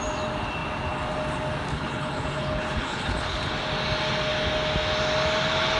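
Turbofan engines of a twin-engine United regional jet on the runway, heard from a distance: a steady whine over a rushing roar that grows a little louder in the second half.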